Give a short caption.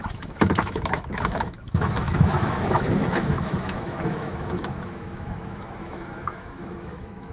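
Kayak being paddled on a lake: water splashing and dripping off the paddle, with irregular knocks.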